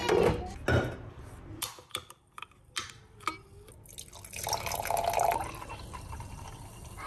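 A can of sparkling spritz drink taken from the fridge and opened, with several sharp clicks and knocks of the can and glass. About four and a half seconds in it is poured into a wine glass, a hissing, fizzing pour that trails off.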